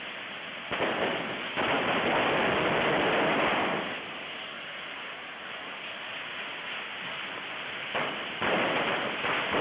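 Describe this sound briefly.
Dense, continuous hiss of many burning gunpowder rockets (coets) spraying sparks.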